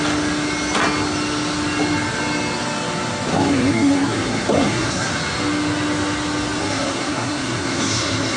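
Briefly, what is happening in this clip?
SAMCO TC-75 die-cutting press running with a steady hum.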